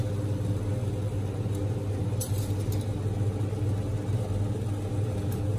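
Pot of water boiling on a gas stove under a steady low hum, with a few light clicks of the metal spoon against the pot as spaghetti is pushed down into it.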